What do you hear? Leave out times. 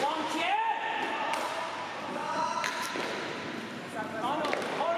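Sounds of a roller hockey game in an echoing hall: sticks and the puck knock on the wooden floor and against the boards in scattered sharp clacks. Voices call out now and then across the hall.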